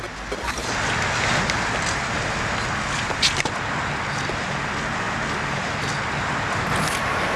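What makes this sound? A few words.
car engine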